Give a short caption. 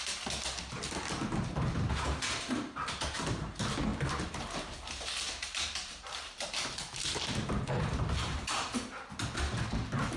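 A dog running zoomies on a hardwood floor: claws clicking and paws scrabbling and thudding in rapid, irregular bursts.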